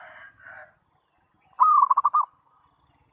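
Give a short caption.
Zebra dove (perkutut) cooing.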